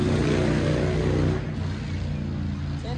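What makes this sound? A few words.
vehicle engine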